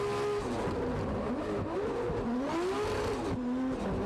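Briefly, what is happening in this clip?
Drift car engine idling steadily.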